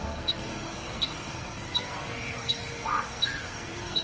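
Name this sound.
ticking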